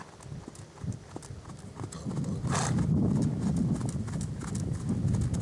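A New Forest pony's hooves beating at the trot on soft sand footing, a steady run of dull thuds that grows louder about two seconds in as the pony comes close. Two short breathy bursts cut in, one at the start and one about two and a half seconds in.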